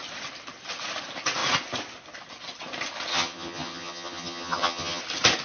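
Wrapping paper rustling and tearing as a present is opened, in several short, sharp bursts, the loudest near the end.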